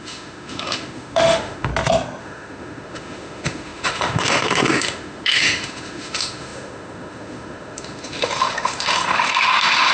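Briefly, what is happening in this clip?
Liquid poured from a plastic bottle into a plastic cup in several pours.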